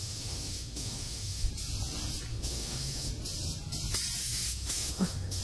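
Compressed-air paint spray gun spraying paint, a loud hiss in a run of short bursts with brief breaks about once a second as the trigger is released and pulled again.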